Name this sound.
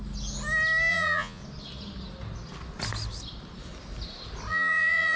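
cat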